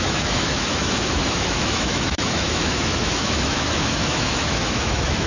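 Muddy flash-flood water pouring over a rock ledge as a waterfall: a steady rushing noise that cuts out for an instant about two and a half seconds in.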